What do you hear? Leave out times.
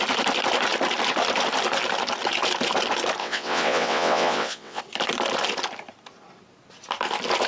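Foil drink pouch holding water and shake powder being shaken and kneaded hard by hand: a dense crinkling rattle of the foil. It breaks off briefly a few times.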